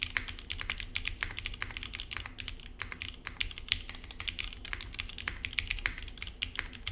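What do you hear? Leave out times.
Typing on a Matrix 8XV 3.0 mechanical keyboard with Cherry Nixie switches (bottom housings lubed), a carbon-fiber full plate, Poron gasket mount and no foam, and GMK keycaps. Fast, continuous keystrokes.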